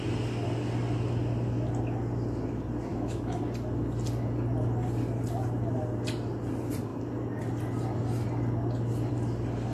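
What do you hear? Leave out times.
Fingers squishing and picking through wet vegetables in a stainless steel bowl, with scattered small clicks, over a steady low hum.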